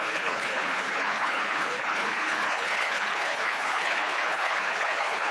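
Live audience applauding steadily, a dense even clapping.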